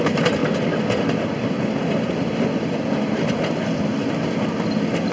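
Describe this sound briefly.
A 7.25-inch gauge miniature diesel locomotive running steadily under way, its engine and the train's wheels on the track making a continuous rumble.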